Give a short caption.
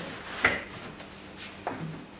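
Cotton bedding rustling and sliding as a cot-bed bedding set is laid down over the mattress and smoothed by hand.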